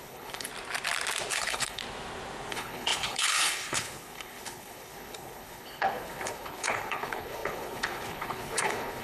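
Hand assembly of a Creality CR-20 Pro 3D printer: scattered clicks and clinks of small metal parts and tools being picked up and fitted to the frame, with a short rustle about three and a half seconds in, the loudest sound.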